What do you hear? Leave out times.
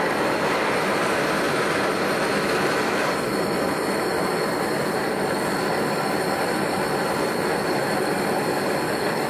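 Bernz-O-Matic JT539T swirl-flame propane torch burning into a small melting furnace: a loud, steady rush of burning gas.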